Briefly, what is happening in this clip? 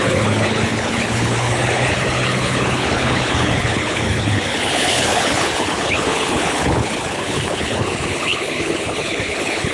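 Wind rushing over the microphone and street traffic.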